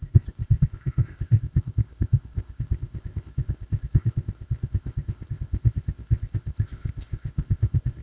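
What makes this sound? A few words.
small engine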